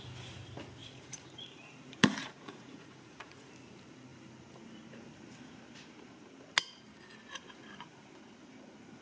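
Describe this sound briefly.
Metal cutlery clinking against a dish and plate: a handful of sharp, separate clinks.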